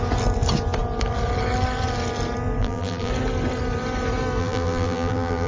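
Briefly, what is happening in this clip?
Quadcopter drone propellers whining steadily, the pitch drifting slightly as it hovers and moves.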